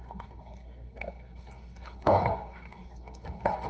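German Shepherd biting and chewing a hard homemade dog treat: two loud crunches about a second and a half apart, with faint small chewing clicks between.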